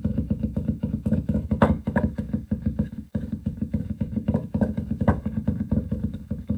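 Acrylic paint marker being pumped, its tip pressed down on paper again and again to start the gold paint flowing: a rapid run of faint light taps and clicks.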